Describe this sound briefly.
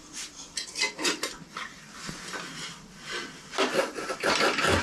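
Knife shaving thin curls off a split log of firewood to make kindling.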